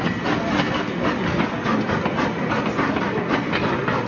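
The 1979 replica of Stephenson's Rocket steam locomotive and its open passenger carriage running past on the track, the wheels clicking repeatedly over the rail joints.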